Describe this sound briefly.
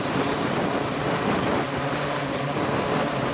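E-2D Advanced Hawkeye's twin Rolls-Royce T56 turboprop engines running on the ground with the eight-bladed propellers turning: a steady drone with a stack of steady propeller tones.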